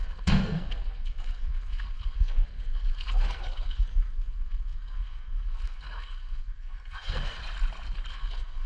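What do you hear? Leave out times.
Choppy lake water sloshing and splashing against a mask-mounted action camera held at the surface, over a steady low rumble, with irregular sharper splashes.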